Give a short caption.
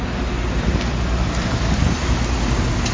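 Steady low outdoor rumble of traffic noise and wind on the phone's microphone.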